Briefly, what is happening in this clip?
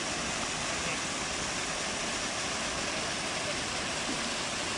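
Water from a row of fountain jets splashing steadily into a shallow pool, a constant even rush of water.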